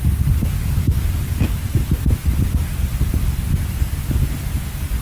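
Low rumble with irregular muffled thumps, several a second: handling and walking noise on a phone microphone carried along behind a flock of sheep.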